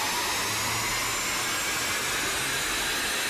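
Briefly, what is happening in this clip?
A BMW X4 running on a roller test stand: a steady rushing hiss of tyres and rollers with a faint high whine slowly rising in pitch.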